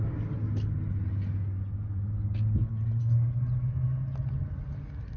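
A motor vehicle's engine running with a steady low hum that grows fainter toward the end, with a few faint taps over it.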